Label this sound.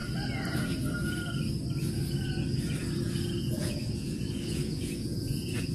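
rooster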